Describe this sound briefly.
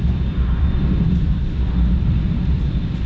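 Cabin of a moving electric passenger train: a steady low rumble of the wheels on the track and the running gear, with a faint steady high whine.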